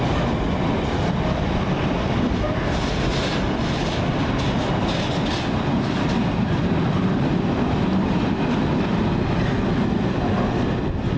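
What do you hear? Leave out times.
Container wagons of a Freightliner intermodal freight train rolling steadily past at speed: a continuous rumble of steel wheels on rail, with runs of clicks as wheels cross rail joints.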